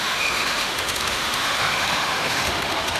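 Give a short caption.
Model train rolling past on curved sectional track: a steady rumbling whir of the wheels on the rails, with many small clicks as the wheels cross the rail joints.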